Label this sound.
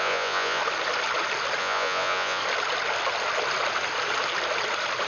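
creek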